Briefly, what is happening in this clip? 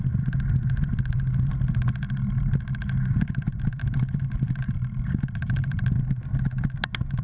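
Mountain bike ridden over a rocky, root-strewn dirt trail, heard from a camera mounted on the bike or rider: a steady low hum and rushing wind noise with frequent small knocks and rattles from the bike.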